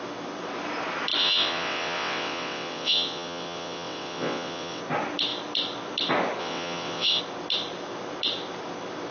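Inspector Alert Geiger counter clicking at random intervals, about ten sharp clicks, each one a detected radiation count. The reading sits near 0.01 mR/hr, a low rate typical of natural background.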